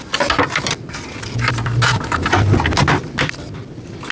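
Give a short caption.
Hand pick tool scraping and clicking as it digs old sealant out of the channel of a plastic Jaguar XK8 headlight housing, with the housing being handled on a wooden workbench: irregular short scrapes and clicks.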